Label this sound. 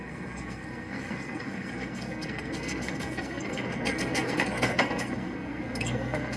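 bulldozer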